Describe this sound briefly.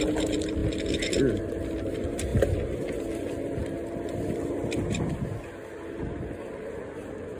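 Electric scooter being ridden: its motor gives a low whine whose pitch rises and falls with speed, over tyre and rattle noise as it crosses gravel and pavement.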